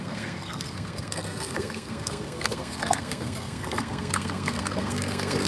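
Many fish splashing and slurping at the water surface as they snatch scattered feed, with lots of small sharp plops and ticks. A low steady hum runs underneath and grows louder near the end.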